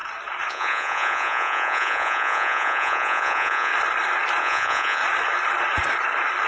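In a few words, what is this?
applause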